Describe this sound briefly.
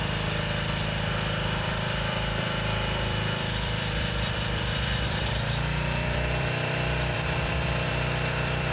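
Engine of a 1998 Barko 160 log loader running steadily.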